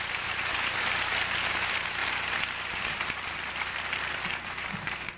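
Theatre audience applauding, dying away near the end.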